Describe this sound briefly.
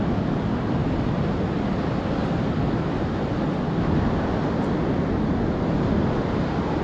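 Ocean surf breaking on the shore, a steady wash of noise, with wind buffeting the microphone.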